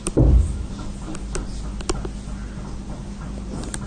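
Stylus writing, a scattering of short sharp clicks as the pen taps the writing surface, with a dull low thump about half a second in and a steady low electrical hum underneath.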